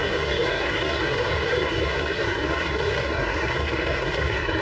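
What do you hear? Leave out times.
Golf gallery cheering and applauding in one steady, sustained roar, with a few voices calling out, acclaiming a shot played close to the hole.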